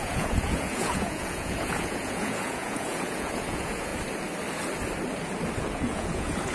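Steady rush of floodwater streaming across a road and spilling over its edge.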